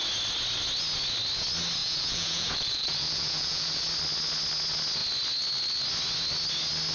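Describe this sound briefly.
U818A-1 quadcopter's electric motors and propellers whining loudly as heard from its own onboard camera. The high-pitched whine rises and falls repeatedly as the throttle changes during flight.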